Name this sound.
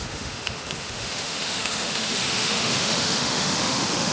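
sea waves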